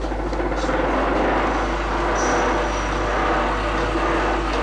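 Hand-cranked honey extractor spinning: its geared crank and frames whir in the steel drum, building up over the first second and then running steadily as the spinning flings honey out of the combs.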